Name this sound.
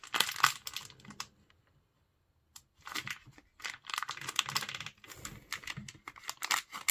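foil packet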